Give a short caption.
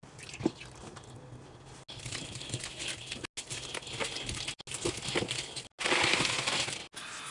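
Sponge scrubbing and rubbing on a stainless steel sink, a rustling, scraping sound cut short again and again by abrupt edits.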